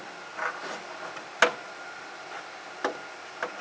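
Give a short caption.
Irregular clicks and knocks of a small metal-cased network device being handled and fitted against the perforated back panel and mounting hooks of a structured media enclosure.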